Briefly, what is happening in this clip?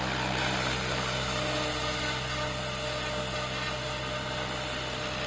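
Radio-controlled model helicopter flying about: a steady motor and rotor whine whose tone sweeps up and down as it moves around.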